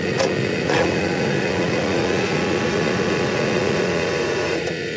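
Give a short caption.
A 2009 Toyota Prius switched on with its petrol engine not yet running.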